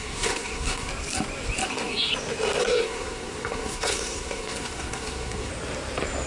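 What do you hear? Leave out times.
Steel cleaver chopping green onions on a wooden chopping block.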